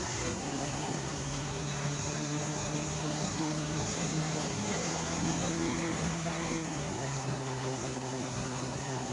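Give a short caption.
Bajaj Pulsar 220's single-cylinder engine pulling under acceleration.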